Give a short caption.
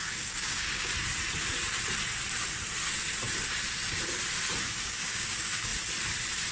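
Minced chicken keema frying with a steady sizzle in a non-stick pan while being stirred with a wooden spatula, with scattered light scrapes and taps of the spatula against the pan.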